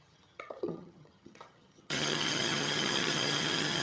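Electric meat chopper with a glass bowl and stainless motor head switching on about two seconds in, then running steadily with a high whine as it minces pork.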